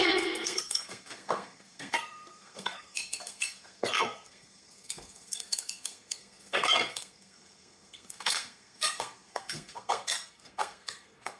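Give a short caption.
Metal spoon clinking and scraping against a metal bowl as food is mixed and eaten: irregular sharp clinks throughout.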